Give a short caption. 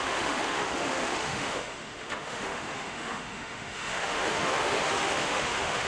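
Small ocean waves breaking and washing up a sandy beach.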